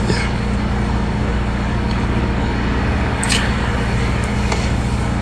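Steady low engine and road hum inside a moving car's cabin.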